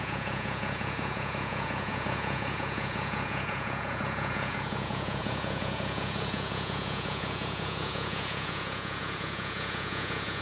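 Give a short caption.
Large 24-valve engine running steadily at an even, idle-like speed.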